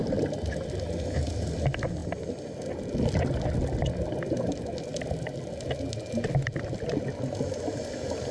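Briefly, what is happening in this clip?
Underwater sound of a scuba diver breathing through a regulator.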